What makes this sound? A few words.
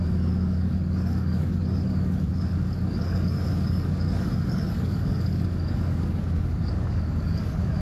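pickup truck engine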